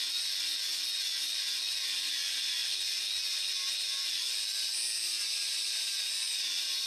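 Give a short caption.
Warrior angle grinder with a 36-grit sanding disc running without a break, grinding down weld beads on a steel truck frame. It makes a steady high whine whose pitch wavers slightly.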